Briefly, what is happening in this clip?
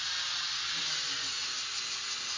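Electric angle grinder running its disc against steel rectangular tubing, a steady grinding hiss with a motor whine that wavers as the load changes.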